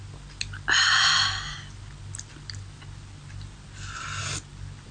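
Slurping noodle-soup broth from a metal spoon: one loud slurp about a second in and a softer one near the end, with a few faint clicks between.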